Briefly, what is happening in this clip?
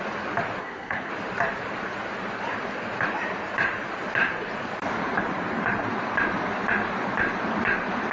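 Chopping wood by hand with a blade.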